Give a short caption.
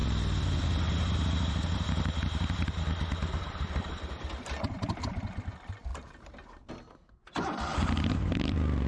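Wheel Horse garden tractor engine running hard, its pitch rising and falling with throttle and load.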